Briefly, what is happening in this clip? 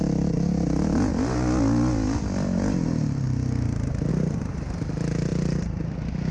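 Yamaha dirt bike engine running as the bike is ridden along a dirt trail, its pitch rising and falling with the throttle.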